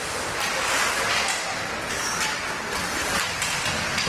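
Ice hockey play heard from the stands: skates scraping the ice in a steady hiss, broken by several sharp clacks of sticks and puck.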